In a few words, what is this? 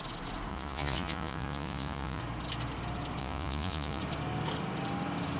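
truck engine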